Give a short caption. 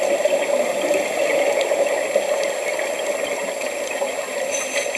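Underwater sound of a scuba diver breathing through a regulator over a steady watery hiss.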